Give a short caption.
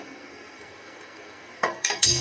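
Steel kadhai holding water being set on a gas stove.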